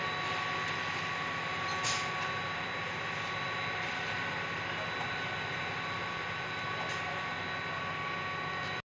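Ready-mix concrete mixer truck running steadily with a held whine during a pour, with two brief sharp sounds about one and a half and six and a half seconds in. The sound cuts off abruptly near the end.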